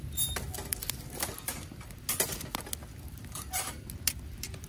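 Wood fire crackling in an open fire pit, with irregular sharp snaps and pops over a low steady rumble.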